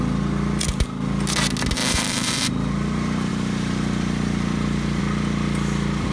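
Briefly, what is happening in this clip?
Stick welding on a steel tube frame.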